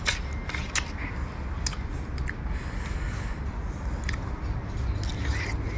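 A metal spoon clicking against a ceramic bowl and wet chewing of ma kho palm fruits in a spicy dressing: a scatter of short, sharp clicks over a low steady rumble.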